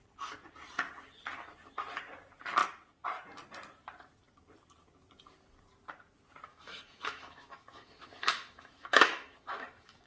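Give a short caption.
A husky working a wooden puzzle feeder with its nose: irregular sniffing and snuffling, mixed with sharp clacks and knocks of the wooden pieces being nudged and shifted.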